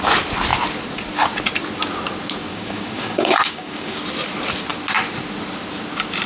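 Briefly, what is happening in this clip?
Mechanical clicks and clatters from a Praktica Super TL 35 mm film SLR body as it is handled and its back cover is opened and closed. The sharp clicks are separate.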